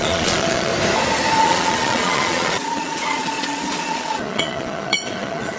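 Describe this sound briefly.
A 99-year-old lathe turning a large steel flange: the cutting tool on the spinning work gives a steady metallic ringing with several held tones.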